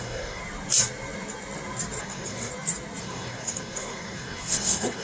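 Sporadic light clicks and rustles from handling paper mail packaging and trading cards, the sharpest about half a second in.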